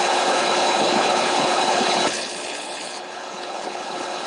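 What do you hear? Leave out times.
Hand-held air tool on a compressed-air hose working packed dirt off the steel underside of a CAT 637 scraper bowl: a rough scraping noise with a faint steady whine.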